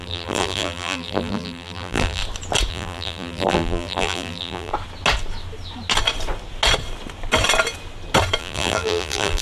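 Sharp knocks at uneven intervals, roughly one every second or so, with chickens clucking between them and small birds chirping.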